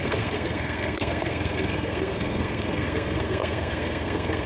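Crane engine running steadily in the background, with three sharp knocks: one at the start, one about a second in and one past three seconds.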